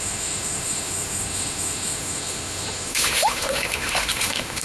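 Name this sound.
insects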